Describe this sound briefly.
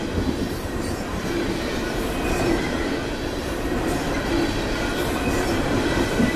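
Freight train of black ethanol tank cars rolling past at close range: a steady rumble of steel wheels on rail with rapid clickety-clack over the rail joints, and a faint thin high tone running through it.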